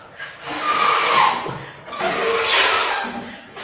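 A person blowing up a latex balloon by mouth: three long puffs of breath into it, with short pauses between.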